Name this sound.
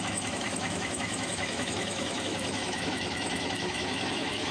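meat grinder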